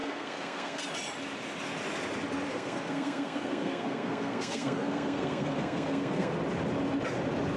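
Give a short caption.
Auto rack freight cars rolling past at speed: a loud, steady rumble with irregular clacks of wheels over rail joints and a steady droning tone.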